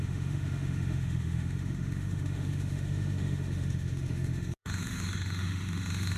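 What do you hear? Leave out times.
Antique farm tractor engines running steadily under load, hauling a sled weighted with concrete blocks.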